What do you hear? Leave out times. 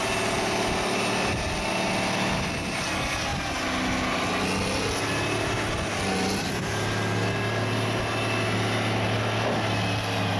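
The diesel engine of a Caterpillar 160H motor grader running as the grader drives past at low speed.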